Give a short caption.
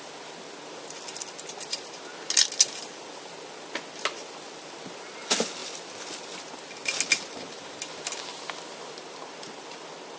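Kittens batting at a plastic ball-track cat toy: irregular light clicks and short plastic rattles.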